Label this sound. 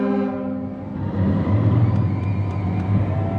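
horn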